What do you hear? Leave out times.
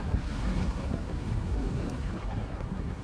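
Steady low rumble of an erupting volcano's lava flow, with scattered sharp crackles.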